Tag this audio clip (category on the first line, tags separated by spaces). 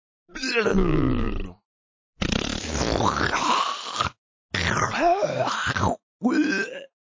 Speech > Solo speech
choking scary